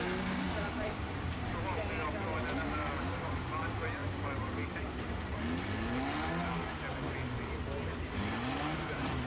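Steady low rumble of stock car engines running while the cars sit stopped on the track, with people talking near the microphone throughout.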